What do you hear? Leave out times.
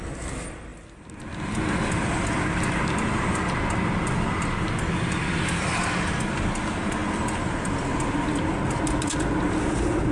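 Steady road and engine noise inside a moving car's cabin.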